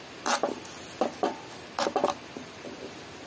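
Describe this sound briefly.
Metal spoon clinking against china dishes and a cooking pot.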